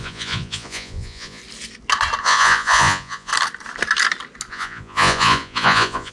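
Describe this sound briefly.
Scattered metallic clinks and short rattles of hand tools and bike parts handled on a workbench: a T-handle Allen key drawn from its stand and worked in the crank-arm bolt of a mid-drive bottom bracket.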